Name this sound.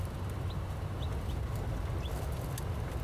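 chicks, car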